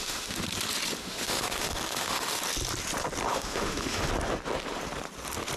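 Handfuls of dry grass rustling and crackling as they are pulled up and gathered by hand, with many small irregular snaps.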